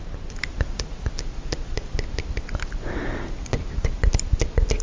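A fluffy brush stroked over the microphone: irregular crackling clicks and scratches, thickening in the second half, with a short soft swish about three seconds in.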